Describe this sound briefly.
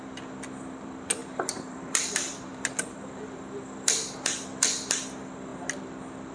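Torque wrench set to 80 Nm tightening connecting-rod cap bolts.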